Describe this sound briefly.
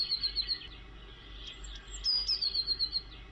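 Blue tit calling.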